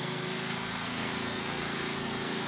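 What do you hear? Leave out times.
Norwood portable band sawmill cutting a black walnut log: its engine runs under load, its pitch wavering, with the steady hiss of the band blade in the wood.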